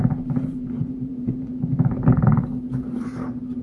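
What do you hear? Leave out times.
A finished laser-cut wooden road roller model being handled and moved on a cutting mat.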